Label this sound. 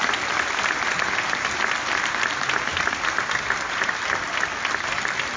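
applause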